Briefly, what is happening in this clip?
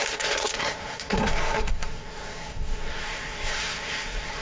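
Water running from a camper's small sink tap into a metal basin, with a steady pitched hum from the water pump.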